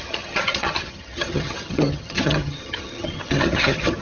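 A few separate sharp knocks and clicks from handling a wooden cover board and a cordless drill against a wooden deck rail, with no long run of the drill.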